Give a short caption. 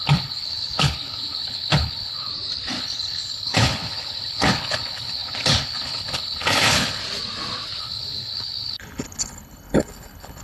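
Insects shrilling in a steady high drone.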